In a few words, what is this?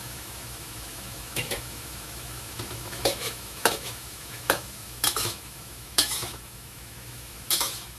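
stir-frying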